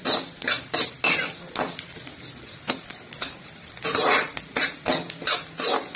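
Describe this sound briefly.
Metal spatula scraping and clinking against a metal kadhai while stirring carom seeds (ajwain) as they roast, in quick, irregular strokes.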